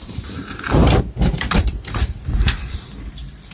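Handling noise: a string of soft knocks and clicks as a heating pad's plastic controller and cord are picked up and moved. The loudest knock comes about half a second in, and a sharp click comes near the end.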